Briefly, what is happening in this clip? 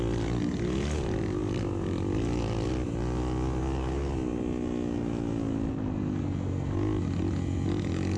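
Enduro motorcycle engine revving hard, its pitch rising and falling again and again as the throttle is worked and gears change over rough terrain.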